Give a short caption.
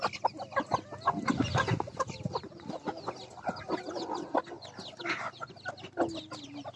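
Flock of Pekin bantam chickens clucking, in many short calls.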